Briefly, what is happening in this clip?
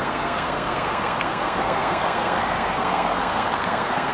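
Steady outdoor background noise, an even rumble and hiss.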